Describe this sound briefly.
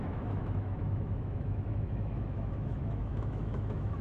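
Miniature park train running along its track, heard from aboard a riding car: a steady low drone with wheel and rail noise.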